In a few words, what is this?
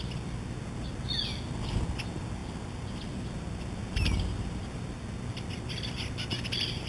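songbird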